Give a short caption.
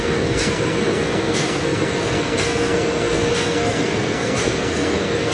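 MP-DW-301 dewatering screw press and its sludge-cake conveyor running.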